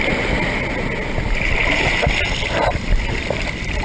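Shallow surf water sloshing around a GoPro held at the waterline, heard muffled through its waterproof housing, with two short knocks a little past halfway.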